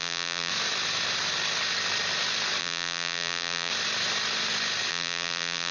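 Silvercrest hand blender's motor running steadily at speed 3, with a high whine, spinning the chopper attachment's blade through carrots.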